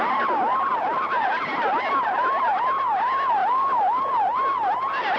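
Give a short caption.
A siren-like alarm signal received on the 9715 kHz shortwave frequency, played through a portable shortwave receiver's speaker.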